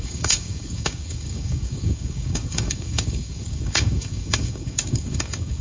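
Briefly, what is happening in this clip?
Wood campfire crackling, with irregular sharp pops from the burning sticks.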